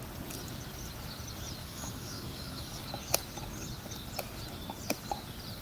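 Golden retriever puppy gnawing a dog bone: sparse sharp clicks of teeth on bone, the loudest about three and a half seconds in. Faint high chirping sounds in the background.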